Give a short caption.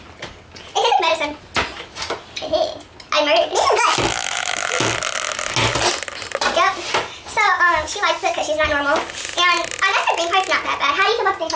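Girls' voices and laughter, with two longer bursts of loud laughter or giggling.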